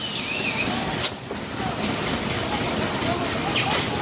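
Carton folder gluer running: a steady, continuous mechanical noise, with two brief sharp sounds, about a second in and near the end.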